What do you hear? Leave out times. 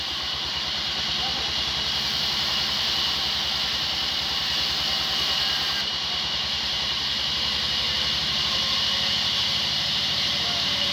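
Large sawmill band saw ripping a heavy log lengthwise: a loud, steady, high hiss of the blade cutting through wood over the constant hum of the saw's drive.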